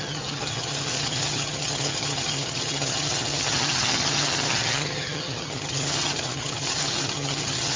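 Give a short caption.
Loud howl of a modified multi-engine tractor-pulling tractor, billed at 10,500 hp, running steadily after start-up, with a few brief changes in pitch from small throttle blips.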